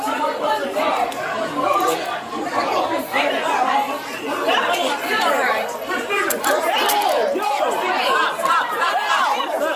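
Several people's voices talking over one another at once, loud and jumbled, with no single voice standing out.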